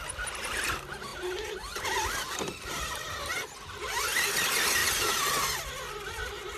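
A radio-controlled rock crawler's electric motor and geared drivetrain whine in bursts of throttle as it climbs a rock, the pitch rising and falling. There are three bursts, the longest starting about four seconds in.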